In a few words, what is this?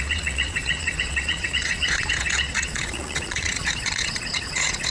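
chirping animals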